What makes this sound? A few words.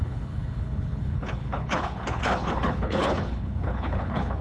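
excavator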